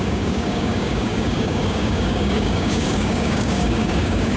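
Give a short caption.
Coin-operated car-wash vacuum running, with a steady rush of suction through the hose as the nozzle is worked over a car's floor.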